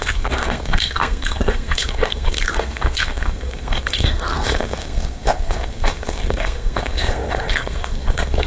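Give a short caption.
Close-miked mukbang eating sounds: a person chewing mouthfuls of gravy-soaked chicken curry eaten by hand. Irregular wet clicks and smacks of the mouth and fingers run throughout, over a steady low hum.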